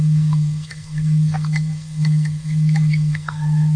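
A faint, steady low electrical hum, with scattered light ticks of a pen tapping and sliding on a writing tablet.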